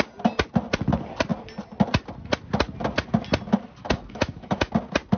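Replica M1862 .58-calibre Gatling gun firing as its crank is turned by hand: a steady stream of shots, about five a second.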